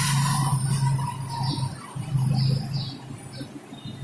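Pen writing on paper: a few faint, short scratching strokes over a low steady hum.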